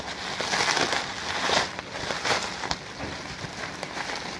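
Packaging crinkling and rustling as it is handled, in several short bursts over the first three seconds, then quieter.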